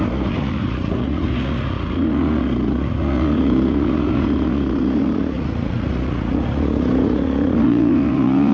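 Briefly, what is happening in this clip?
GasGas EC 350F's single-cylinder four-stroke engine running hard, its pitch rising and falling again and again as the throttle is opened and closed.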